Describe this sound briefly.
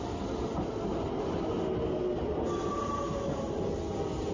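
Kintetsu electric train pulling into the station, growing steadily louder as it nears and passes. Its wheels knock over rail joints and squeal, and a whine falls in pitch as the train slows.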